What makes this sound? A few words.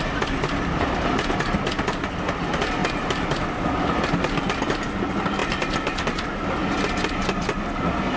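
diesel locomotive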